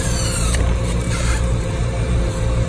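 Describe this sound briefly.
Stretch-release adhesive strip behind a laptop LCD panel being pulled out and stretched.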